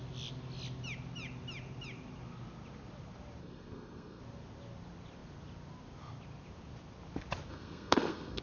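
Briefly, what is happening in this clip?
Sharp cracks of pitched baseballs hitting their target.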